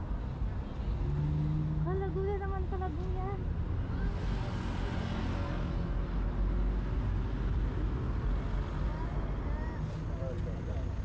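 City street traffic: cars driving past with a steady engine and tyre rumble, one vehicle passing close about four to six seconds in. Voices are heard briefly about two seconds in.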